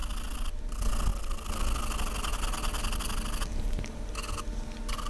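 Pencil graphite scratching on sketch paper in repeated back-and-forth shading strokes, stopping briefly a few times.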